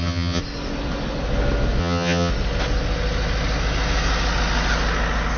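Timber truck's engine and loader-crane hydraulics working as the crane's elevating operator cab rises: a steady low drone with a faint whine, growing louder a second or two in and then holding.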